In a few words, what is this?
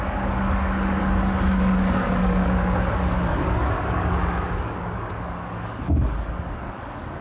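vehicle, wooden post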